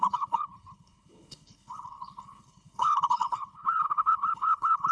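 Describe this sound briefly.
Zebra dove (perkutut) singing.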